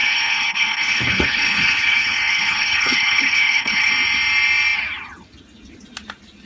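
DJI Phantom 3 Standard's brushless motors spinning without propellers, a steady high whine made of several tones. A little under five seconds in, the whine slides down in pitch and stops as the motors spin down. A few faint ticks follow.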